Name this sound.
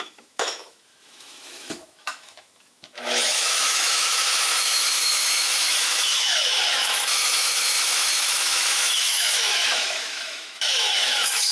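mitre saw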